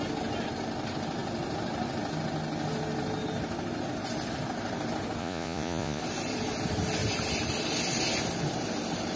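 Diesel engine of a Mitsubishi Fuso light dump truck idling steadily.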